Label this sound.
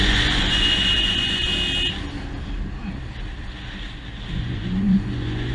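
motorcycle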